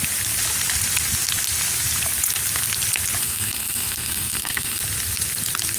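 Pieces of pork frying in oil in a pan: a steady sizzle broken by frequent irregular sharp crackles and pops of spitting fat.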